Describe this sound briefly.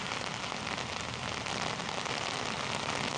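Heavy rain pouring down on a city street, a steady dense hiss.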